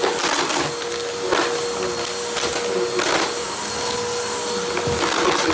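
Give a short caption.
Bissell vacuum cleaner running on a rug with a steady motor whine, its pickup crackling and crunching in short irregular bursts as it sucks up debris.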